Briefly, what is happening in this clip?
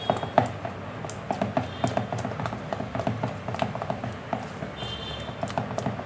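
A hand beating semi-thick maida-and-curd batter in a bowl.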